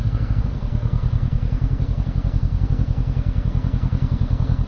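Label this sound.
motorcycle engine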